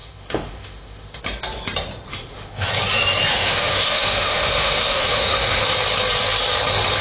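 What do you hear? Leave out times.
A few clattering taps of a metal cocoa sifter over a glass bowl.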